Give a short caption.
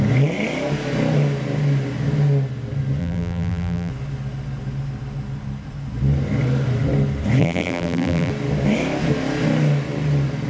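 Ford Crown Victoria P71's 4.6-litre V8 exhaust, heard from behind the car through new Flowmaster mufflers, with a throaty note. It idles steadily.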